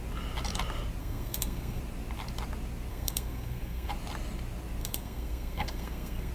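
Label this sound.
computer mouse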